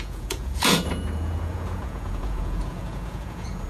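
A GEYA DC circuit breaker on the MPPT line being switched closed by hand: one sharp, loud snap about a second in. The capacitors have been pre-charged through a resistor first, so it closes without drawing a massive inrush current.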